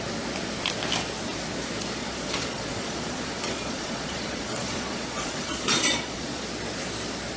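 A steel table knife scraping soft fat off a paper wrapper with a few faint clicks, then two sharp clinks in quick succession about five and a half seconds in as the knife strikes the rim of a stainless steel mixing bowl.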